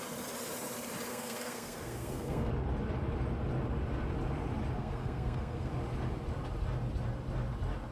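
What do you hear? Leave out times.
Small steam tank locomotive.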